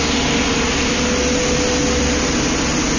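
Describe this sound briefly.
Black pepper cleaning machine running steadily.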